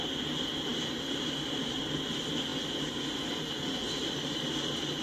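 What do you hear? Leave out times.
Freight train cars rolling past: a steady rumble of steel wheels on rail with a constant high-pitched squeal over it.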